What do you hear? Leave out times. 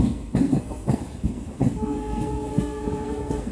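Moving passenger train heard from a coach window: wheels and carriage clattering and rumbling over the track, with irregular knocks.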